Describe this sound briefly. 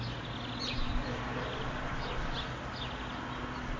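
Birds chirping with short falling calls, again and again, over a steady low hum.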